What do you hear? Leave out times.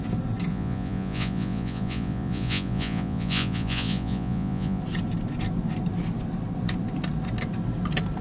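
Thin metal shim foil being handled and worked by hand under the base of an Optimum BF20L mill column, giving irregular crinkling and clicking, over a steady low hum. The foil is the 0.025 mm shim that brings the column square to the table.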